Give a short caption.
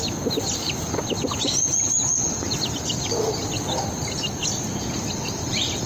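Free-range chickens clucking softly now and then while foraging.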